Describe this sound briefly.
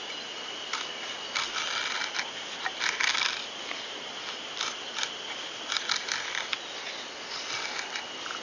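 Knife blade shaving thin curls off a split stick of dry wood to make a feather stick.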